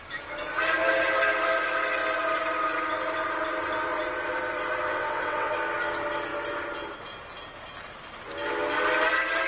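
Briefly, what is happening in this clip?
Steam whistle of Reading T-1 4-8-4 No. 2102, several notes sounding together, blown in three long blasts, the third the longest.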